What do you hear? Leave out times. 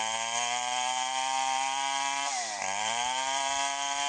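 Stihl 070 two-stroke chainsaw running at full throttle, ripping lengthwise through a teak log.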